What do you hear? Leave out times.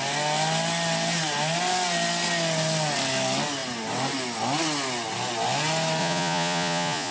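Gas chainsaw carving into a wooden sculpture.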